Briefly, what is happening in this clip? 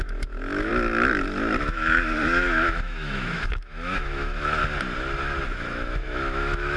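Honda CRF150 dirt bike's four-stroke single-cylinder engine revving hard, its pitch climbing and falling again and again as the rider opens and closes the throttle through the gears, over a steady low rumble.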